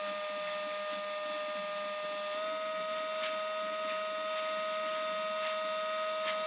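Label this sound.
electric motor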